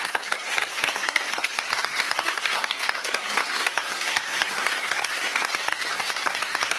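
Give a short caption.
Large audience applauding, with dense, steady clapping.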